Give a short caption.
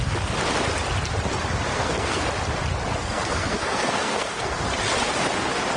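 Small wind-driven lake waves washing and breaking on a sandy beach in a steady, surging wash.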